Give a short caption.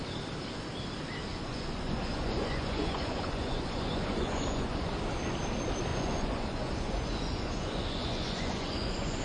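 Outdoor garden ambience.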